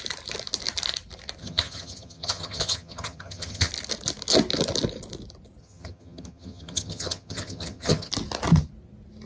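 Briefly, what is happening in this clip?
Pokémon booster pack's foil wrapper being torn open and crinkled by hand.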